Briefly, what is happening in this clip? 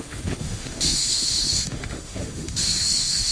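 Wind buffeting the microphone on an open boat, a dense low rumble throughout.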